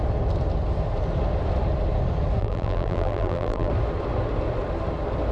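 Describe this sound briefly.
Steady rumble of wind and motion noise buffeting an action camera's microphone while moving along, with a faint continuous hum underneath.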